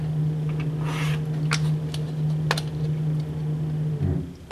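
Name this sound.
hum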